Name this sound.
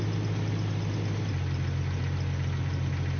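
car engine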